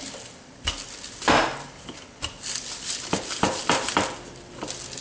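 Wooden rolling pin being pressed and rolled over chicken breasts under plastic wrap on a granite counter, with several sharp, irregular knocks as it bumps the counter. The loudest knock comes about a second in, and a quick run of them near the end.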